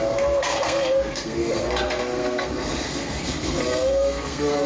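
A metal utensil stirring and scraping in a frying pan over sizzling oil, with repeated short scrapes. A wavering tone comes and goes over the top.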